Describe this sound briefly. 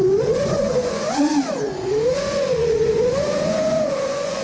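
Brushless motors and propellers of a 5-inch FPV racing quadcopter whining, heard from its onboard camera, the pitch swooping up and down again and again as the throttle is worked through turns.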